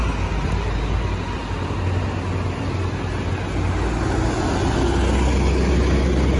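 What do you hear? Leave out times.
Mercedes-Benz O530 Citaro diesel bus idling at a stop.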